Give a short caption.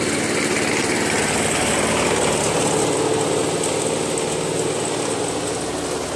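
A Honda HRZ216 self-propelled lawn mower's single-cylinder engine running steadily while it cuts grass.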